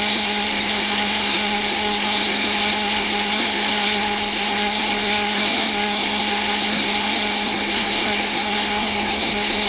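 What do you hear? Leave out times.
Hot air rework station blowing on a circuit board to melt the solder under a chip: a steady hum with a hiss of air.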